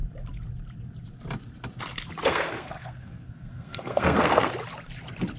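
Two brief splashing rushes of water, about two and four seconds in, as a hooked shellcracker (redear sunfish) is pulled up to a small boat, over a low steady hum.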